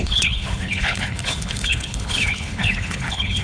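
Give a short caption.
A dog whining in short, high, squeaky calls, several in a row, with panting and light clicks over it.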